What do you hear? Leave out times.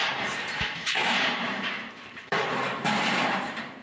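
A series of sharp knocks on metal, about seven of them, each ringing briefly and fading.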